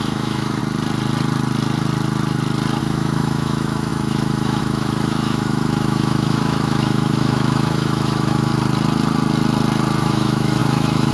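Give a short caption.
Vari two-wheel walk-behind tractor engine running steadily under load while pulling a tine cultivator through the soil.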